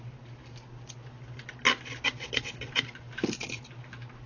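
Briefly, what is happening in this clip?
Small hand tools scraping and rubbing on the parts of a water-damaged Vivo Y91 phone as corrosion is cleaned off, with a steady low hum underneath.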